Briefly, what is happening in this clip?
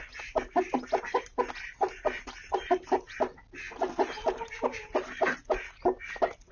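Mother hen clucking to her newly hatched chicks.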